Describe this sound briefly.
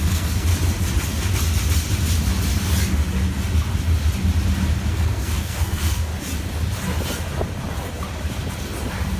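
Norfolk Southern freight train rolling past: a steady low rumble from the moving cars, broken by a few sharp clicks of wheels over rail joints.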